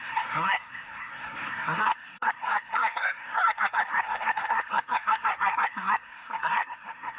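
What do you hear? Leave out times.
Dense, continuous goose honking: many short calls overlapping in a steady chorus.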